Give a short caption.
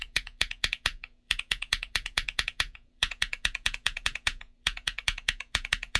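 Typing on a stock Portico68 keyboard with MMD Princess Linear 53 g switches and Cherry-profile ABS keycaps.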